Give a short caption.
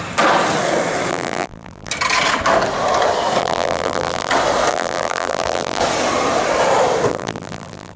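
Skateboard wheels rolling on concrete, broken by several sharp clacks of the board popping and landing.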